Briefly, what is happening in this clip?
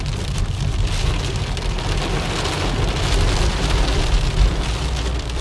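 Heavy rain drumming on a car's roof and windshield, heard from inside the car, over a low rumble.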